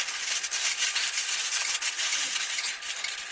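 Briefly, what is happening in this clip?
Aluminium foil crinkling and crackling as hands crumple it and press it around a bowl.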